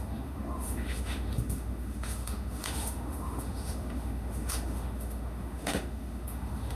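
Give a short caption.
15 cm square origami paper being folded and creased by hand: faint scattered crinkles and taps, with two sharper crackles late on. A low steady hum runs underneath.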